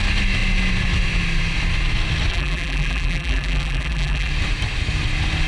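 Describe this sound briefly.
Motorcycle engine running steadily at cruising speed, its pitch rising and falling gently with the throttle, under heavy wind buffeting on the microphone.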